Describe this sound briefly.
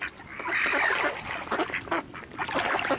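Mallard ducks quacking in a crowd, many short calls overlapping without a break.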